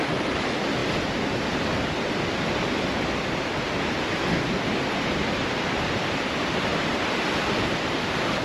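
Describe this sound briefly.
Steady rush of sea surf breaking on a beach, an even wash of noise with no distinct events.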